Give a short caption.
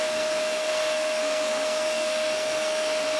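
Vacuum cleaner running steadily: a constant motor whine over a rushing hiss of air.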